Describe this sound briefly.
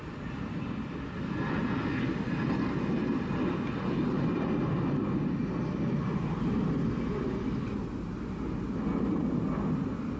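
Airbus A320 jet engines at takeoff thrust as the airliner lifts off and climbs away.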